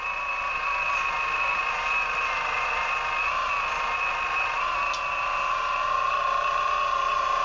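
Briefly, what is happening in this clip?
Scale-model Komatsu RC hydraulic excavator working: a steady high whine from its electric hydraulic pump, wavering slightly in pitch as the boom and bucket move under load, with a thin constant high tone above it.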